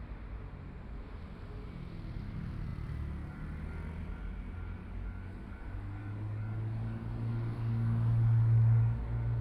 Xuejin Rd., Wujie Township - At railroad crossing
In front of the railroad crossing, Traffic Sound
Sony PCM D50+ Soundman OKM II